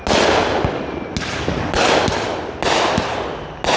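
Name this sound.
fireworks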